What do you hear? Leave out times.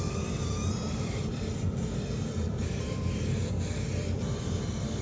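Airbrush hissing as it sprays paint, the hiss cutting in and out in quick bursts as the trigger is worked, over a steady low hum.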